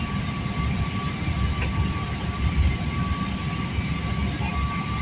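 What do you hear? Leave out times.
Steady engine and airflow noise inside an airliner cabin.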